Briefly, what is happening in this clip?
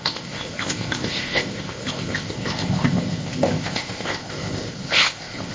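Water churning and bubbling in an aquarium test tank, stirred by a pump feeding DIY venturis that inject air. A few sharp clicks and knocks sound over it.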